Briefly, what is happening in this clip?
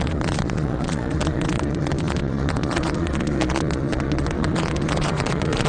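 Fireworks bursting overhead, with a dense, rapid crackle of many small cracks and pops over a constant heavy low rumble.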